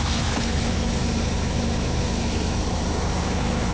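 Car engine idling, heard from inside the cabin as a steady low hum, with a brief rustle and a faint click about half a second in.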